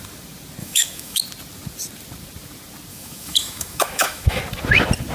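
Small pet parrot giving a few short, sharp high chirps and clicks, with a brief rising peep near the end. Fabric starts rustling near the end.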